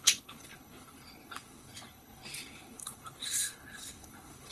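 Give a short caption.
Close-miked eating sounds: wet chewing and mouth smacks of rice, fish and stir-fried greens, mixed with soft squishes of fingers working the food on the plate. The sounds come as irregular short clicks and smacks.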